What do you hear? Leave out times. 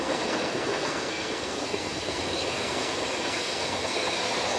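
Freight train cars rolling past close by.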